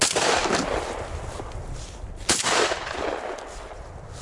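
Two shots from an MP-155 semi-automatic shotgun, about two seconds apart, each trailing off in a short echo.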